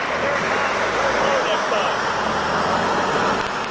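Jeep Wrangler JK engine running under load as the Jeep drives through a mud pit, its tyres churning through thick mud, easing slightly near the end as it pulls away. Voices can be heard faintly.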